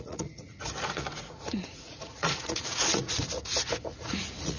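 Hands working the plastic wiring connector of a car headlamp bulb, making a scatter of small clicks and rustles; the sharpest click comes about three seconds in.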